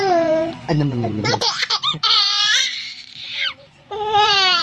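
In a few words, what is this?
baby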